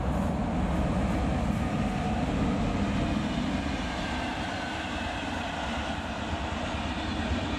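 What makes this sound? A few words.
train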